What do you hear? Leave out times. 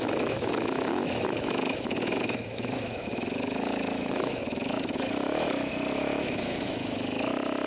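2010 Husaberg FX450's four-stroke single-cylinder engine running as the dirt bike is ridden, revving up and easing off again and again.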